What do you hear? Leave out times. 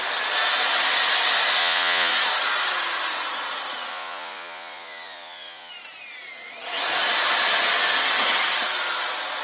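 Handheld corded electric drill boring into a wooden board, running in four long surges whose whine starts high and slides down as the bit bites into the wood.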